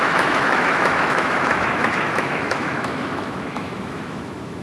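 Audience applauding, many hands clapping at once; the applause dies away over the last two seconds.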